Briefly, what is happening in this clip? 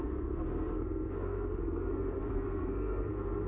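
Off-road motorcycle engine running continuously under race riding.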